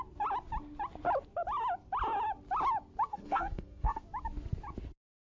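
Guinea pig squeaking: a quick run of short high squeaks, about three a second, that cuts off suddenly near the end.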